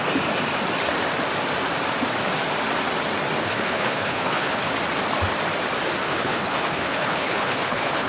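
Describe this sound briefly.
Steady rushing of a stream of water flowing over rocks.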